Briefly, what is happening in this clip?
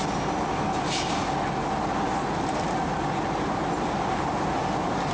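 Steady cabin noise of a Boeing 767 airliner in flight: the even drone of the engines and air rushing past the fuselage, with a steady hum tone over it and a few faint clicks.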